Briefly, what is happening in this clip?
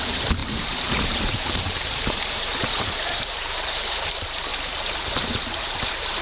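Small woodland stream running over rocks close by, a steady rush of water.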